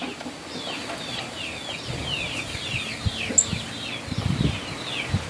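Birds chirping faintly outdoors: a steady run of short falling chirps, several a second, with a few soft low thumps around the middle.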